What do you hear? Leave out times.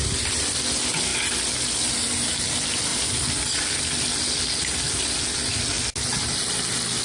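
Beef steaks sizzling steadily on a large flat iron tawa.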